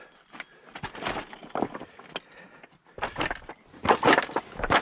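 Irregular scraping and crunching of boots and clothing on shoreline rocks while fighting a fish on a bent spinning rod, growing louder and busier over the last two seconds.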